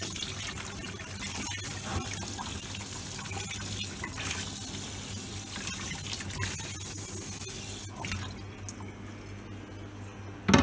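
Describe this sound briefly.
Tap water running and splashing onto a magnesium plate in a plastic basin while it is washed down during photoengraving development.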